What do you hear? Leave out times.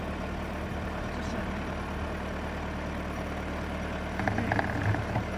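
Tractor engine running steadily under load while it pulls a drain-tile plow through sandy soil.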